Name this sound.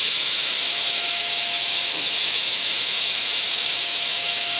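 table saw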